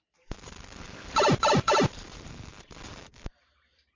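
A very loud, harshly distorted sound clip, cut in abruptly for about three seconds. It holds three short falling laughs over a crackling noise, and it cuts off suddenly.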